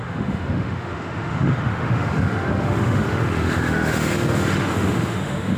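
Wind rumbling on the microphone, with a passing motor vehicle's noise swelling, peaking about three and a half seconds in, and fading.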